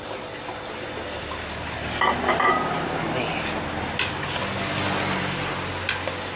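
Metal ladle stirring soup in an aluminium cooking pot, clanking against the pot a few times. The loudest knocks come about two seconds in, one ringing briefly.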